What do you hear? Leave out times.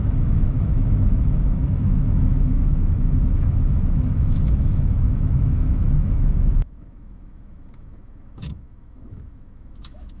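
Steady low road and engine rumble inside a moving car's cabin.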